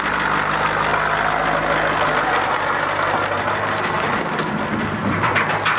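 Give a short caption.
A pickup truck's engine running, the sound changing abruptly several times.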